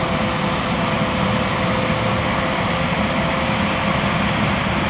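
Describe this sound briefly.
Boeing 767 jet airliner's engines running with a steady whine and rush.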